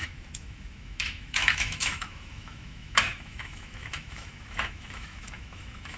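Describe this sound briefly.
Screwdriver working small screws out of a printer's sheet-metal back panel: irregular light clicks and taps of the tool on the screw heads and metal.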